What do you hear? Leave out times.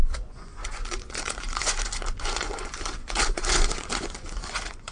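A cello pack of 2021 Panini Prestige football cards being torn open and crinkled by hand: several bursts of plastic wrapper tearing and crinkling.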